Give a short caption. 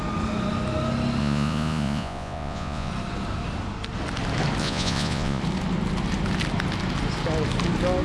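Street traffic: motor vehicle engines running and passing close by.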